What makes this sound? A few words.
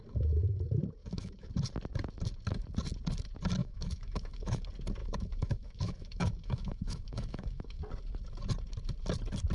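underwater ambience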